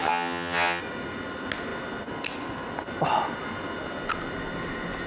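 A crisp stone-baked wheat biscuit (shitou bing) being snapped apart and bitten: about half a dozen sharp, dry cracks spaced a second or so apart.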